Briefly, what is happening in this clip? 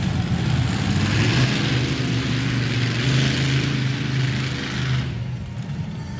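Monster truck engine revving hard, the loud engine note surging and easing with the throttle.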